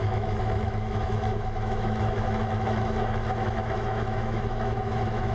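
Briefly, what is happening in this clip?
Holden grey-motor straight-six in a front-engined dragster, running steadily as the car rolls along, its note rising slowly.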